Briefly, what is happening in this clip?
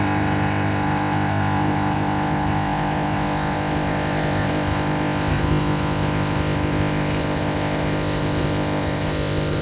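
Stihl KM131R KombiSystem power head's small four-stroke (4-MIX) engine running at a steady speed, driving the FH-KM hedge trimmer cutter bar.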